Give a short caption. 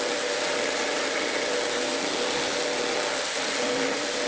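Barrel-grip jigsaw cutting through a chipboard worktop: the motor runs steadily under load with two brief dips.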